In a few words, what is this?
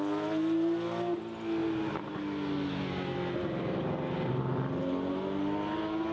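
race car engine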